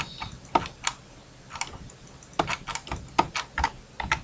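Computer keyboard keys tapped irregularly, about a dozen sharp clicks, some in quick clusters.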